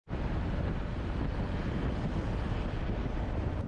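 Strong wind buffeting the microphone, a loud steady rushing and rumbling that starts abruptly a moment in, heard over open water. Near the end a click and a sudden drop in the hiss mark a change in the noise.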